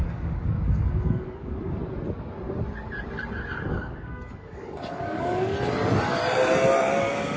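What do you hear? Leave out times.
A Ford Mustang convertible accelerating hard away, its engine revving in several rising sweeps, with tyres skidding and squealing.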